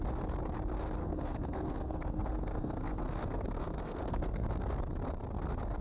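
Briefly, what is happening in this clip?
Small motorcycle's engine running at a steady cruising speed on the highway, under heavy wind buffeting on the microphone.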